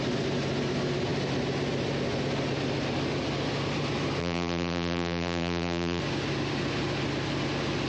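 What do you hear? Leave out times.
Cabin noise of a 1967 de Havilland Beaver floatplane in cruise. Its Pratt & Whitney R-985 radial engine and propeller run steadily, giving an even roar with a constant low hum, heard from inside the cockpit.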